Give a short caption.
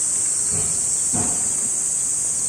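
Shallow stream water running steadily over a concrete channel under a bridge: a steady rushing hiss.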